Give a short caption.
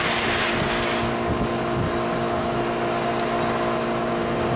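Engine of a yellow railway maintenance-of-way machine running steadily as it travels along the track.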